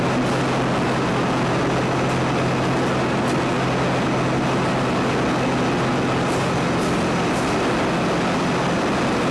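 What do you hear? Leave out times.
Textile spinning-mill machinery running: a loud, steady mechanical drone with a constant low hum.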